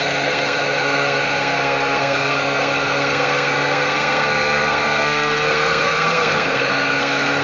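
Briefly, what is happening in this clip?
Small single-cylinder MiniGP racing motorcycle engine at high revs, heard close up from a camera mounted on the bike. The pitch rises and falls as the rider shifts gears and brakes for corners, with sharp dips a few times.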